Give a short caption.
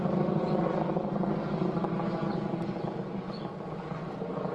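Airbus H135 (Eurocopter EC135) twin-turbine helicopter flying over, its main rotor and shrouded fenestron tail rotor making a continuous drone.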